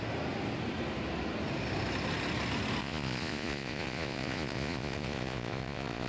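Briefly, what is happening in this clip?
Diesel city buses running at idle, a steady engine rumble with no breaks.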